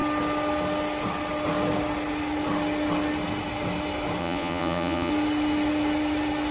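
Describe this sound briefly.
CNC wood lathe's electric router spindle milling spiral grooves into a turned wooden spindle: a steady high whine over the rushing noise of the bit cutting wood, with a few brief knocks.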